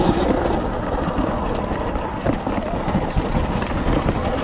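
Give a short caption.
Sur-Ron electric dirt bike with a 72-volt battery, its motor whine rising and falling in pitch as the rider speeds up and slows on the trail, over a steady rush of tyre and wind noise.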